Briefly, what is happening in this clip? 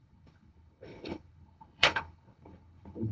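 Eating at the table: scattered clicks of a metal spoon and chopsticks against ceramic bowls, with quiet chewing between.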